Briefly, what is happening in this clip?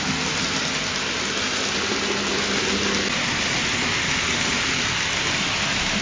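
An N-gauge model steam locomotive (TOMIX C57) and its coaches running along the track: a steady rushing hiss of wheels on the rails.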